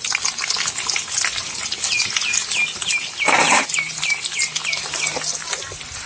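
Tempering in hot oil in a kadai crackling, a steady scatter of small pops from mustard seeds and dried chillies frying. In the middle a bird calls a run of about eight short falling chirps, with one brief louder noisy burst among them.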